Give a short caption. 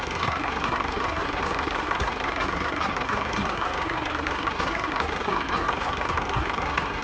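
Tractor engine running steadily.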